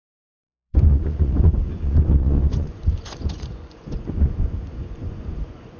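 Low, choppy storm rumble of wind and thunder that cuts in suddenly about half a second in, with a few sharp crackles in the middle, easing toward the end.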